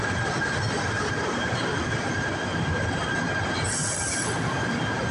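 Container wagons of a freight train rolling past close by, a steady rumble of steel wheels on rail with a thin, high wheel squeal held throughout. A brief high hiss sounds about four seconds in.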